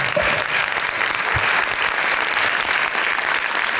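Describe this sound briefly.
Audience applauding, with a dense, steady patter of many people clapping.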